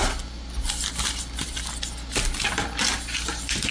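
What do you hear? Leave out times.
Foil booster packs being shuffled around and set down on a tabletop playmat.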